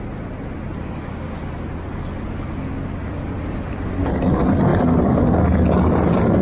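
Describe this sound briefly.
Road traffic: a steady rumble of passing vehicles with a low engine hum.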